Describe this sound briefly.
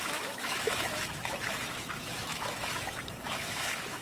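Bare feet wading and splashing through shallow floodwater covering a street, the steps irregular over a steady wash of water noise.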